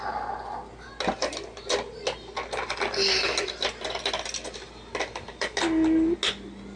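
Hard plastic body panels of a Change and Race Lightning McQueen toy car clicking and snapping as they are pressed on and fitted by hand, a series of irregular clicks. A short hum is heard about five and a half seconds in.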